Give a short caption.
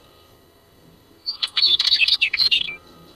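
Northern wheatear singing.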